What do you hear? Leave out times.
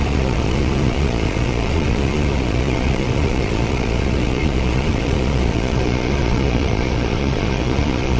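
Steady low rumbling background noise, even in level, with no distinct events.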